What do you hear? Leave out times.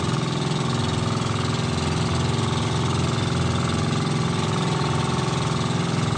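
Engine of a motorized outrigger fishing boat running steadily at speed, its loud firing note unchanging throughout.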